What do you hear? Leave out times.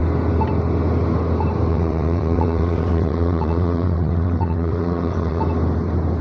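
Traffic running at a signalled intersection.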